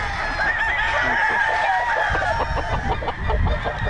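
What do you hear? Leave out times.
Many game roosters crowing over one another, with hens clucking, in a dense, continuous chorus of overlapping calls.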